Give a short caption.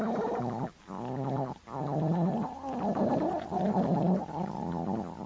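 Stomach growling and gurgling: a hungry belly rumbling in long, wobbling gurgles.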